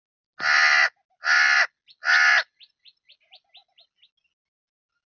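House crow giving three loud, harsh caws about a second apart, then a quick run of faint short chirps.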